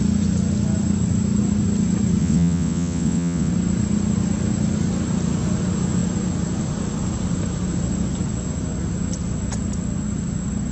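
A steady low engine hum, like a motor running at idle, with a thin high steady tone above it.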